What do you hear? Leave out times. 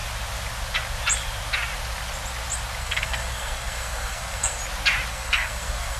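Northern cardinals giving short, sharp chip calls, about ten of them spaced irregularly, each a quick downward-sweeping note.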